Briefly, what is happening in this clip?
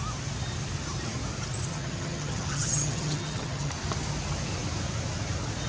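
Steady low outdoor rumble.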